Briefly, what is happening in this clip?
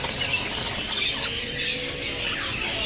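Many caged songbirds chirping and twittering at once, with many short overlapping calls. Yellow-vented bulbuls flutter their wings in a crowded cage.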